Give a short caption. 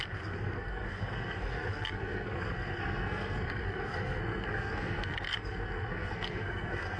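Wind and road rumble on a bicycle-mounted action camera's microphone while riding, steady throughout.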